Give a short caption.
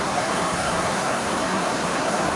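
Union Pacific diesel locomotives idling at a standstill.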